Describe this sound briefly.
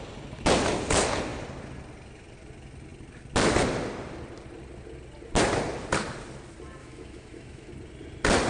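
Aerial fireworks shells bursting overhead.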